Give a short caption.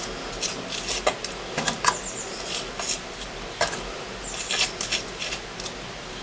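Spatula scraping and scooping thick wet ceramic slurry from a plastic tub and daubing it onto a crucible: scattered light scrapes, taps and clicks, with a few louder scrapes.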